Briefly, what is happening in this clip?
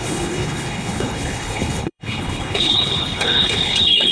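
Hot oil sizzling in a large iron kadhai as puffed breads deep-fry, with a metal skimmer clicking against the pan.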